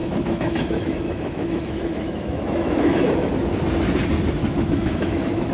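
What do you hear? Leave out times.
Freight train cars rolling past close by: a loud, steady rumble of steel wheels on the rails with clickety-clack over the rail joints and a steady droning tone underneath.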